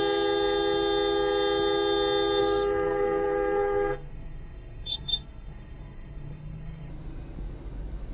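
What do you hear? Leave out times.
Car horn honking: a few short toots.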